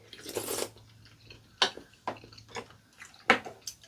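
People eating sujebi, a hand-torn dough soup: a short slurp about half a second in, then chewing with several sharp clicks of spoons and chopsticks against the bowls.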